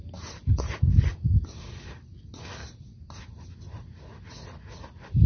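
A hand stirring and turning over dry powdered fishing groundbait in a plastic basin: repeated short scratchy, rustling strokes of fingers through the grainy powder, with a few low thumps about half a second in and near the end.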